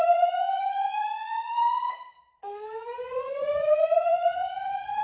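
Gentex fire alarm speakers on a Notifier NFS2-3030 voice-evacuation system sounding the slow whoop tone. A rising sweep ends about one and a half seconds in, then after a short break a second whoop climbs steadily through the rest.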